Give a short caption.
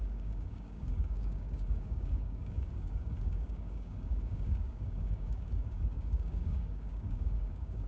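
Road noise of a car driving on wet pavement, heard from inside the moving car: a steady low rumble with tyre hiss.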